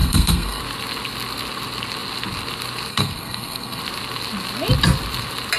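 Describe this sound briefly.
Onions sizzling on the sauté setting in an Instant Pot, with a spoon knocking and scraping as the last Dijon mustard is spooned out onto them.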